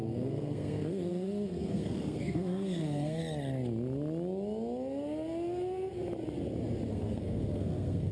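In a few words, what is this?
motorcycle engine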